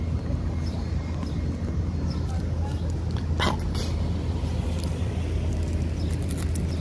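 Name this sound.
card pack wrapper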